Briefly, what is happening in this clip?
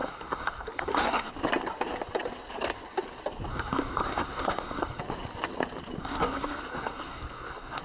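Mountain bike clattering down rocky singletrack: tyres rolling over stones and dirt, with many small knocks and rattles from the bike.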